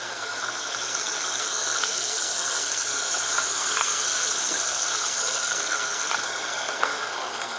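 LGB model streetcar running along garden-railway track: a steady high-pitched squeal and hiss from the model's motor and wheels, swelling in the middle, with a few light clicks.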